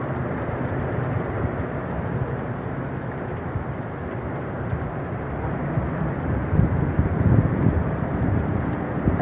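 Storm wind and heavy rain from a whirlwind, a steady rushing noise, with gusts buffeting the microphone from about six seconds in.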